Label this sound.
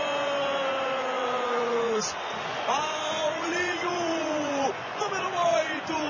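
sports commentator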